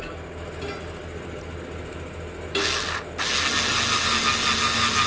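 Bosch mini cordless drill-driver drilling a hole for a drain valve in the steam cannon: a short burst about two and a half seconds in, then running steadily with a motor whine.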